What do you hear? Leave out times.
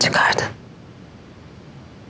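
Only soft, hushed speech in Turkish.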